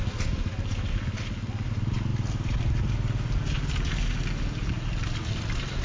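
Street ambience: a steady low rumble of vehicle engines in traffic, with faint light ticks scattered through.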